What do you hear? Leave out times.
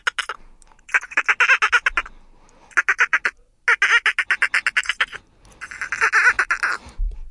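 Dolphin burst-pulse chatter.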